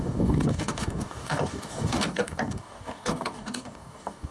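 Plastic door vapour barrier and duct tape being pulled back from a car door's inner panel: crackling and rustling handling noise with several sharp clicks and snaps.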